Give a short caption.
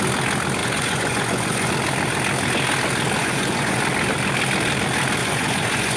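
Class 37 diesel locomotive's English Electric V12 turbocharged engine working hard under power, with the high turbocharger whistle over the engine note.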